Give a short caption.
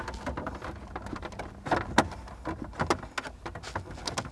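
An old, cracked plastic dashboard defrost panel being pried up by hand from the base of a Dodge Charger's windshield: an irregular run of sharp clicks, snaps and creaks as the trim clips pop loose, with scraping and rubbing of plastic between them.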